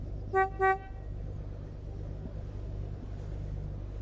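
Two short toots of a boat horn, signalling to another boat. Under them runs the steady low drone of the boat's engine.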